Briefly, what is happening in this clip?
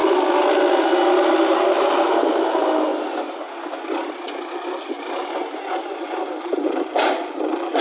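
JCB 3DX backhoe loader's diesel engine working under load, its pitch rising and falling as the loader bucket scoops soil and dumps it into a tipper truck's steel bed.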